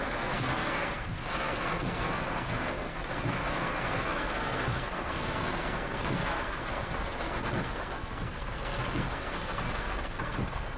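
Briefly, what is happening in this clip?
Rain falling steadily on a car.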